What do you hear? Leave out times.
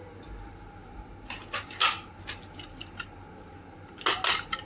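Miniature plastic and steel toy kitchen pieces being handled and set down on a tabletop: scattered sharp clicks and taps.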